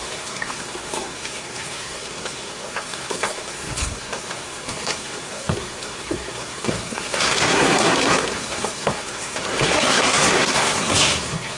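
Steady rain hissing on a wooden deck, with scattered small clicks and knocks. Two louder rustling swells, each about a second long, come about seven and a half and nine and a half seconds in, and a sharp click follows the second.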